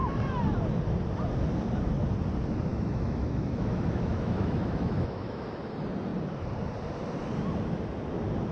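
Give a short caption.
Whitewater rapids rushing and churning around a paddle raft.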